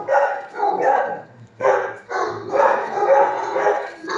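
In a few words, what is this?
dog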